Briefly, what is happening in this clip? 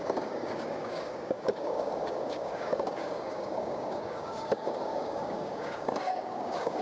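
Soft tennis rally.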